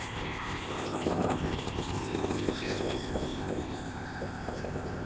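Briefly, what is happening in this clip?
Ford 2.3-litre four-cylinder engine of a Mercedes Gazelle replica running as the car drives away, the sound gradually fading with distance.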